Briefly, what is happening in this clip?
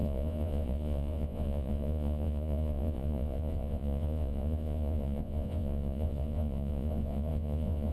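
A Cessna 152's four-cylinder Lycoming engine and propeller running steadily at low power, heard inside the cabin during the landing rollout.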